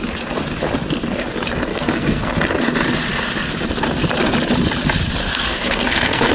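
Mountain bike rolling along a dirt trail: wind rushing over the microphone, tyre noise and small clicks and rattles from the bike, growing steadily louder.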